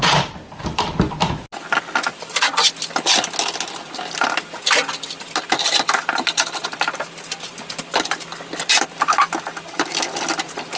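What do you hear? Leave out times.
Metal bar clamps and parallel-jaw clamps being slid onto a glued-up wooden board and screwed tight: irregular clicks, knocks and rattles of the metal bars and jaws.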